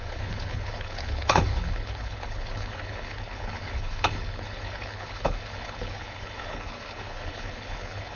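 Green beans and pork sizzling in a stainless steel frying pan as they are stirred with a wooden spoon, with a few sharp knocks of the spoon against the pan, the strongest about one and a half seconds in.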